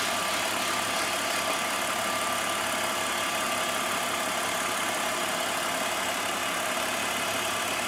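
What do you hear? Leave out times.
BMW engine idling steadily in the engine bay, with a steady whine running through it.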